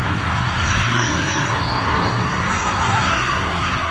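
Steady hiss with a low drone, then near the end a single sharp metallic click as the M1 Carbine is handled.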